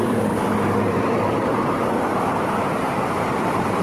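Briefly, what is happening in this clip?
Steady rush of multi-lane freeway traffic, many cars passing at speed.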